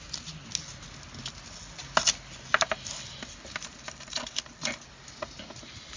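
Strips of glitter washi tape and paper being handled and pressed down by hand: scattered light clicks and rustling, with a few sharper clicks a couple of seconds in.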